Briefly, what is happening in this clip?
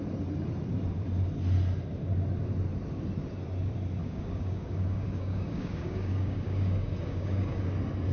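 Container wagons of a long intermodal freight train rolling slowly past: a steady low rumble of steel wheels on rail, with a few sharp clicks and clanks from the wagons.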